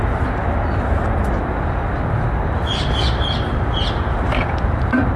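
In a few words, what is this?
bucket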